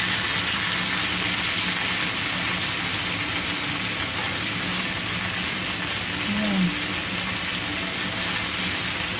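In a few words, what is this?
frying chicken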